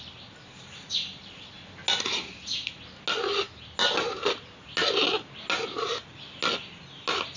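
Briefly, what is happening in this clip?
Metal kitchenware clinking and tapping, a utensil against a wok and pans: sharp separate clinks throughout.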